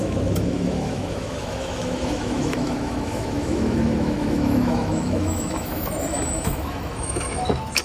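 Mitsubishi Canter minibus diesel engine idling steadily, being warmed up while parked. A couple of light knocks near the end.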